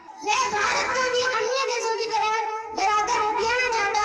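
A boy delivering a speech into a microphone in a loud, declaiming voice, with a short pause about half a second in.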